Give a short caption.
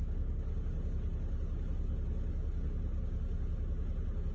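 Steady low rumble of an idling diesel engine, heard from inside a log truck's cab.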